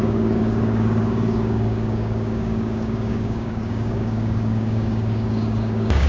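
Steady drone of a crude oil tanker's diesel engine heard across the water, a hum held at a few fixed pitches. About five and a half seconds in it cuts abruptly to a deeper, louder rumble.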